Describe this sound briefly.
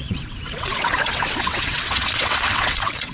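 Water splashing and lapping around an inflatable pontoon fishing boat, with repeated sharp clicks and knocks from handling the boat and tackle.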